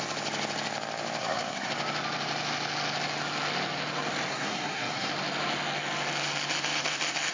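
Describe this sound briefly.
Vintage tractor engine running hard under heavy load as it pulls a weight-transfer sled.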